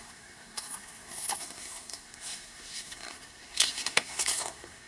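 Thin paper booklet being flipped through by hand: faint, irregular rustles and crackles of pages, the loudest near the end.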